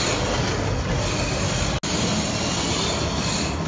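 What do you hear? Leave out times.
Radio-controlled drift cars running, their electric motors whining and hard tyres sliding on a smooth stone floor. The sound goes on steadily throughout.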